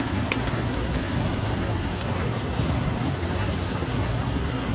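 Heavy rain falling steadily on wet pavement: an even hiss with a few sharper drop ticks.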